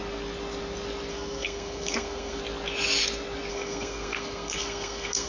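Close-miked eating sounds: chewing and mouth clicks, with a short slurp of glass noodles about two and a half seconds in, over a steady low hum.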